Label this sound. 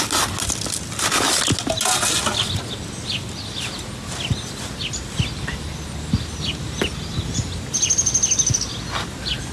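rustling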